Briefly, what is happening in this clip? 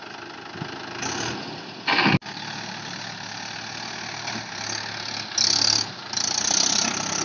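Tractor engine running steadily, with several short, louder noisy bursts over it.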